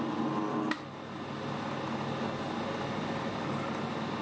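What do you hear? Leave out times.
Metal lathe screw-cutting a thread on a steel tube: a steady hum and whine from the lathe's drive.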